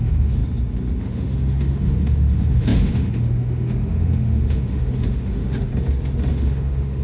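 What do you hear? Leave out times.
Bus engine and road noise heard from inside the passenger cabin as a steady low rumble.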